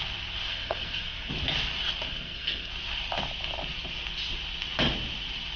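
Shredded chicken and mixed vegetables sizzling in an aluminium pot on the heat while being stirred with a silicone spatula, with light scraping and a few clicks of the spatula against the pot, the sharpest about five seconds in.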